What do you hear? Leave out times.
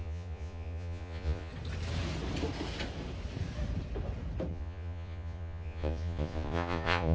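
Semi truck's diesel engine idling steadily, with a few short knocks and clicks over it.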